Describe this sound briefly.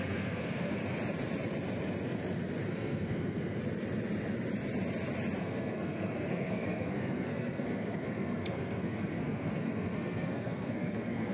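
Steady loud in-flight cabin noise of a Beriev Be-200 amphibious jet: its twin turbofan engines running and air rushing past, heard from inside the aircraft.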